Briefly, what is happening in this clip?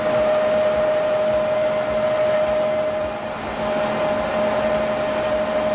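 Grain conveyor belts running while wheat pours off a tipping trailer onto them: a steady mechanical hum with a constant tone, unchanging throughout.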